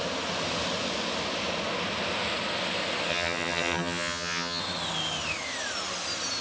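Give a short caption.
Modified pulling tractor making a pull at full power.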